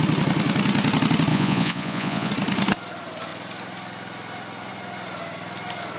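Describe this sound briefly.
Engine of a twin-tracked ATV running steadily.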